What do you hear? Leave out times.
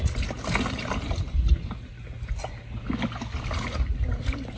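Water splashing and trickling in irregular bursts as handfuls are scooped from a plastic bucket and poured over a child's head, dripping back into the bucket.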